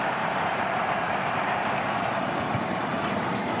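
Steady noise from a large football stadium crowd, an even wash of many voices with no single sound standing out, during a live play.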